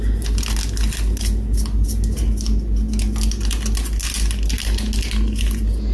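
A small foil-plastic sachet crinkling as it is shaken and squeezed empty into a metal flour sifter: a rapid, irregular run of crisp crackles, over a steady low hum.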